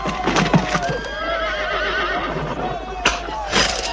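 Horses whinnying, several wavering calls overlapping, with a few sharp knocks.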